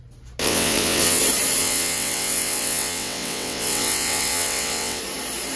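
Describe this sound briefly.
Table saw fitted with a 90-tooth crosscut blade running and cutting through a melamine-faced panel.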